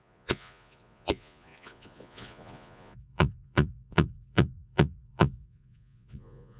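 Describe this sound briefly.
Hatchet striking wood: a few single blows spaced apart.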